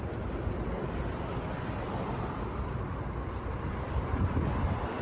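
Steady background rumble of road traffic.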